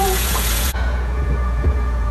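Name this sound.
water tap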